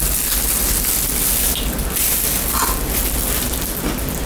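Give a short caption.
A plastic-gloved hand mixes and squishes strips of food in red chili seasoning, with the glove crinkling.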